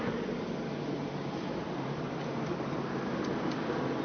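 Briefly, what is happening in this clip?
Street traffic going by.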